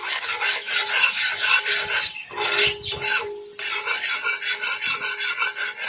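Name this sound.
sizzling pan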